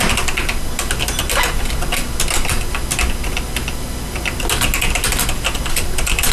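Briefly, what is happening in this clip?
Typing on a computer keyboard in irregular bursts of key clicks, with short pauses between them.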